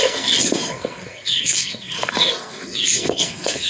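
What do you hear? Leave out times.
Meat and lotus root slices sizzling and crackling in hot masala in a metal pot.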